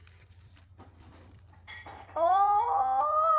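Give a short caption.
Soft crinkling and small clicks of clear plastic packaging being handled.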